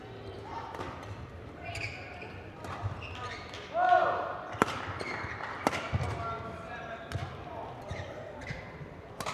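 Badminton rally: sharp racket hits on the shuttlecock, about ten of them at roughly one a second, in a large hall. Short pitched squeals sound between the hits, the loudest about three and a half seconds in.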